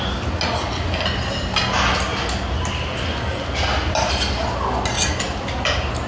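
Knife and fork scraping and clinking against a plate while cutting a cheese-filled pork cutlet, several sharp clinks scattered through. A steady low hum runs underneath.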